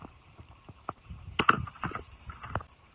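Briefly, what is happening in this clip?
Scattered light knocks and clinks of metal parts and hand tools being handled on a workbench, as a hex socket bit works on the compressor's bolts and a steel bracket is fitted onto a steel cylinder shell. The sounds come at irregular intervals.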